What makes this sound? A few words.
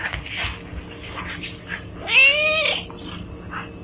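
cat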